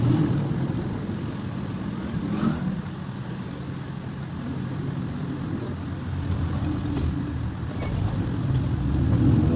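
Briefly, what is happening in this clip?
Road traffic: vehicle engines running and passing, a low rumble that swells and fades, with a few sharp clicks.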